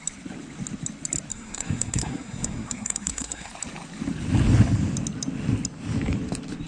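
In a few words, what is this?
fishing reel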